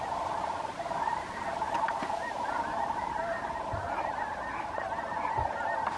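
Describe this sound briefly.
Large mixed flock of sandhill cranes and snow geese calling: a continuous din of many overlapping calls.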